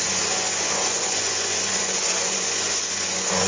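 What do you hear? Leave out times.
Pressure washer running steadily, its motor and pump humming under the loud hiss of the high-pressure water jet blasting moss and dirt off brick and concrete.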